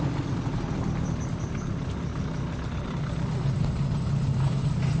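Small outboard motor on an inflatable dinghy running steadily, a constant low hum.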